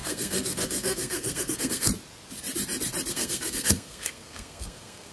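Hand nail file rasping back and forth across a fingernail in faint, quick strokes, about seven a second, in two runs separated by a short pause.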